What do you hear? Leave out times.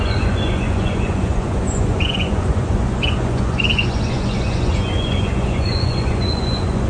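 Wild songbirds calling and singing: repeated short trills and high, thin chips over a steady outdoor background hiss.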